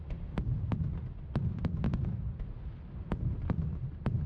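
Aerial fireworks display: about a dozen sharp bangs at uneven intervals, some in quick clusters, over a continuous low rumble of bursting shells.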